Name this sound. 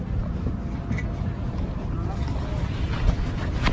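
car engine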